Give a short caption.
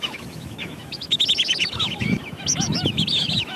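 Flock of wandering whistling ducks calling: a dense, unbroken chorus of short, repeated high whistles. It is a lure recording for drawing wild whistling ducks in to trap.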